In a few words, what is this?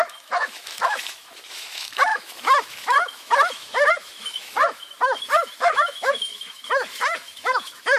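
dog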